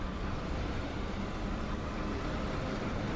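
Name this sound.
diesel locomotive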